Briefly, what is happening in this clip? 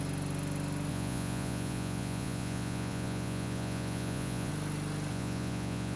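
Kohler Magnum M18 air-cooled twin-cylinder engine on a Gravely garden tractor running just after starting, its pitch creeping slowly upward.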